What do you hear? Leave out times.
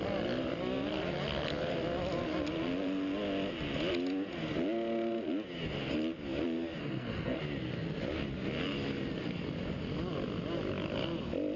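2012 Kawasaki KX250F's single-cylinder four-stroke engine at race pace, revving up and down again and again through the gears, with wind rushing over a helmet-mounted microphone.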